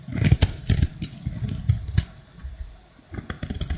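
Brittle dry soap crunching and crackling under hand pressure. One loud crunch comes right at the start, then irregular clusters of sharp little crackles.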